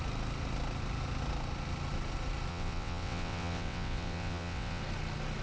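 Yamaha Exciter 155 VVA's single-cylinder engine running as the motorcycle rides along at around 35 km/h. The engine note shifts about three and a half seconds in as the bike eases off a little.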